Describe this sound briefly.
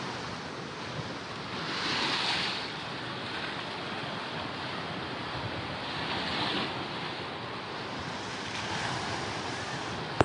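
Rough, irregular high-tide surf breaking against a seawall and rocky shore.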